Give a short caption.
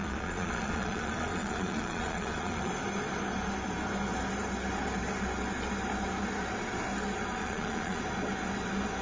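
Handheld gas-cartridge blowtorch burning steadily, its flame hissing as it heats a copper pipe joint on a refrigerator compressor, with a steady low hum underneath.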